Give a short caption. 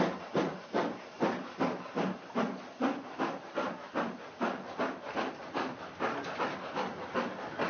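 Austerity 0-6-0ST saddle tank steam locomotive working hard up a gradient.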